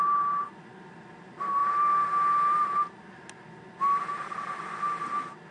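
A person whistling one steady note into the microphone of a keyed RCI 39 VHP Plus 10-meter radio, a whistle test to read its peak (PEP) output power. Three held whistles: the first breaks off about half a second in, then two more of about one and a half seconds each.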